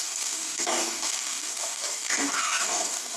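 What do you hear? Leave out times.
Spatula scraping a fried mashed-potato and vegetable filling across a pan to lift it out, with two louder scrapes over the steady sizzle of the hot oil.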